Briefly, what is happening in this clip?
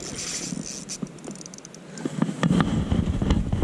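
Spinning reel clicking and turning while a hooked fish is played on the line.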